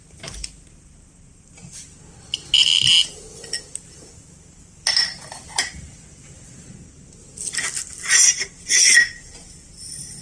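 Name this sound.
Geiger counter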